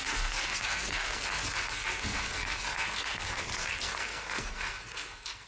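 Audience applauding, fading out and cutting off just before the end.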